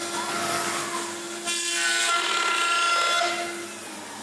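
5-axis CNC mill's spindle and cutter milling ABS plastic: a scraping cutting noise over a steady machine whine, with a short harsher rasp about two seconds in. The cutting stops about four seconds in, and a high whine begins falling in pitch near the end.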